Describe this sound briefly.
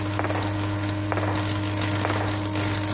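High-voltage electric arc from a microwave oven transformer burning between a tungsten electrode and a graphite plate.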